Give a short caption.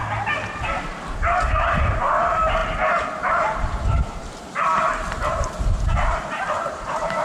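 A pack of beagles baying and yelping together, nearly without a break: hounds in full cry as they run a rabbit's track.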